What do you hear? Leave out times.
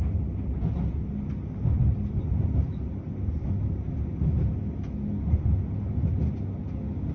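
Electric express train running, heard inside the passenger car: a continuous low rumble of wheels on rail with irregular knocks.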